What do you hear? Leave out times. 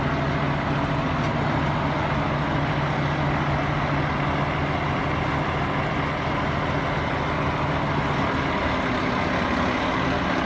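Hyundai heavy dump truck diesel engines running steadily while one truck's hydraulic tipper bed lifts to dump its load.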